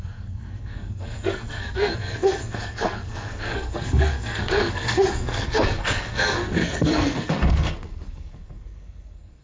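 Rapid knocking and banging, a dense run of sharp knocks with two heavy thumps, that stops suddenly about seven and a half seconds in.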